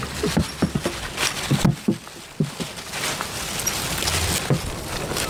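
Goats stripping leaves from leafy branches and chewing: leaves rustling and tearing, with irregular clicks and knocks, the sharpest a little under two seconds in.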